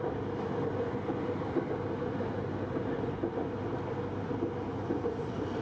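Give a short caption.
Tatra tram running, heard from inside the car.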